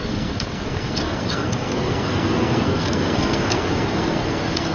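Knife blade scraping the skin off a ginger root, a series of short, irregular scrapes.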